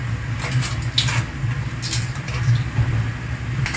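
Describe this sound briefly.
Metal spoon scraping and clinking against a frying pan as a cream sauce is stirred, in short irregular strokes over a steady low hum.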